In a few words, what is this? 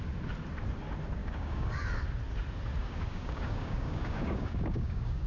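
bird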